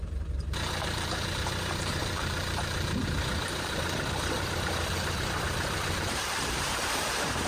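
Land Rover Defender engine running at low speed as the vehicle drives into a flooded road, with a steady rush of water that starts about half a second in.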